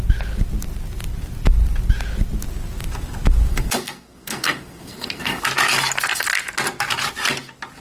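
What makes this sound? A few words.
jangling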